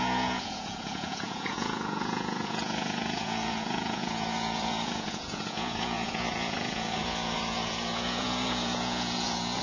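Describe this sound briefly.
Engine running steadily at a low, slightly wavering pitch.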